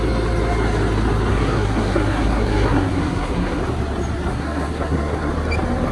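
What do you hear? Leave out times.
Diesel engines of heavy earthmoving machinery, a bulldozer and dump trucks, running with a deep steady rumble, their engine pitch rising and falling repeatedly as they work.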